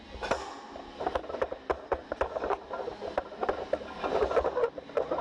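Sorinex Root Hog push-pull sled being driven across gym turf, heard from a camera mounted on the sled: a continuous scraping with a dense, irregular clatter of knocks and rattles.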